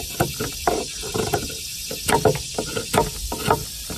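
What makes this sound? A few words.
knife carving wood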